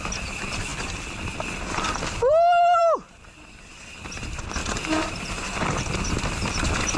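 Wind and trail noise from a mountain bike being ridden. About two seconds in there is a loud high-pitched sound that rises, holds and falls, lasting under a second.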